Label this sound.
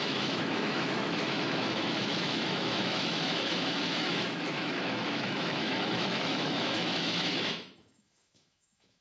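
noise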